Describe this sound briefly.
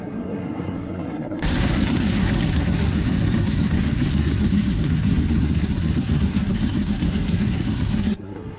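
Ducati 996R's V-twin engine idling steadily.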